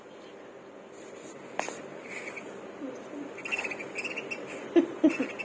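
Two budgerigars squabbling beak to beak: short, soft chirping chatter, broken by a few sharp taps. The two loudest taps come close together about five seconds in.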